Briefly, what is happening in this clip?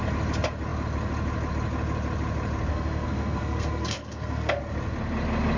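Diesel engine of a Tiffin Allegro Bus motorhome idling steadily, with a few sharp metallic clicks from the trailer hitch and safety chains being unhooked.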